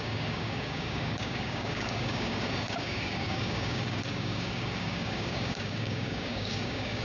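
Steady outdoor background noise with a low hum, broken by a sharp click about every second and a half. A small bird chirps briefly near the end.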